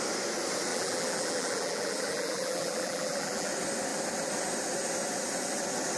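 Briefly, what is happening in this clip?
Small turboshaft gas turbine of a PST Jets turbine power generator running steadily at speed: a loud, even jet roar with a thin, steady high-pitched whine over it.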